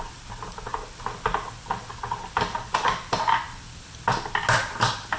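Screwdriver work on the screws in the plastic base of a pulse oximeter monitor: faint, irregular clicks and light taps of metal on screw and case, with a busier cluster of clicks in the second half.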